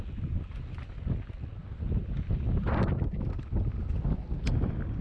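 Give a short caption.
Wind buffeting the microphone of a mountain bike rolling down an enduro trail, with sharp knocks and rattles from the bike over rough ground now and then.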